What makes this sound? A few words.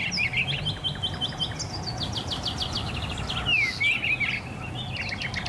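bird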